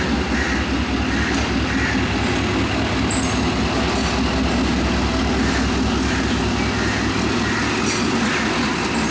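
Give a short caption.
A Pakistan Railways diesel locomotive hauling a departing express past the platform, its engine humming deep and steady.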